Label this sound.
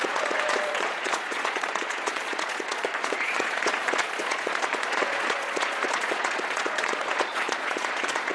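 applause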